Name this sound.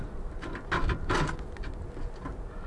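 wind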